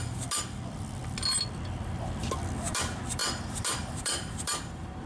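A mallet strikes a steel bar and camper spring-shackle parts on a cinder block, about nine sharp metallic clanks with a brief ring. There are three quick blows, a single one about a second in, then five at roughly half-second spacing. The blows are pressing a new ridged shackle bolt into place to seat it.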